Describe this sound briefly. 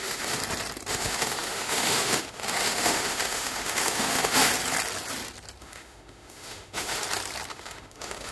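Plastic packaging crinkling and rustling as hands work open a black plastic mailer bag and handle a clear plastic bag inside, with a few sharp snaps.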